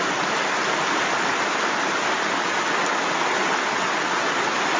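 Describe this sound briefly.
Mountain river rushing steadily through whitewater rapids.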